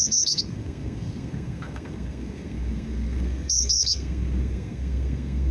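Jingjing batu (black-winged flycatcher-shrike) calling twice, each time a quick run of three or four sharp, high, bending notes lasting about half a second. The two calls come about three and a half seconds apart.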